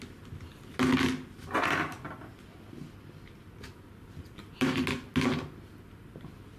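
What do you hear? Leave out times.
Whole walnuts in their shells knocking and rolling on a hard countertop.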